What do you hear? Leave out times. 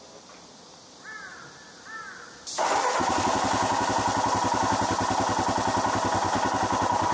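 Royal Enfield Himalayan's single-cylinder engine, fitted with a Booster Plug, started up and running. Two faint chirps come first.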